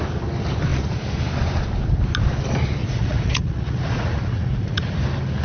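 Wind buffeting the microphone with a steady low rumble, and three sharp clicks from a baitcasting reel being handled, the loudest about three seconds in.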